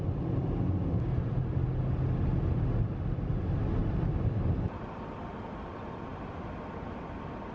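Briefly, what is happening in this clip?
Road and tyre noise inside a moving car's cabin at highway speed, a loud low rumble.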